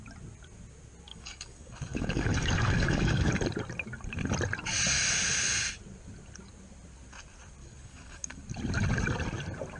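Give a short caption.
Scuba diver breathing through a regulator underwater.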